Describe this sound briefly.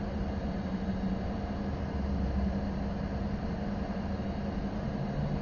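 Budget hot-air rework station blowing steadily on a low airflow setting (air 3, 380 °C) over a phone's CPU chip to melt its solder: a constant airy hiss with a steady low hum from its fan.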